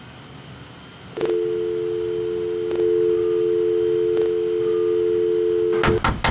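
Telephone dial tone, two steady tones held together, starts about a second in. Near the end a quick run of sharp knocks of a fist on the car window cuts across it, and the tone stops.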